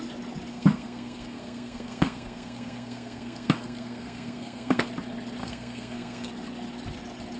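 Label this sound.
aquarium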